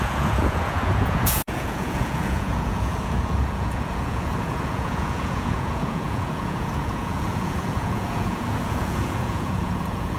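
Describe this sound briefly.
Fire engine's diesel engine running steadily at low speed.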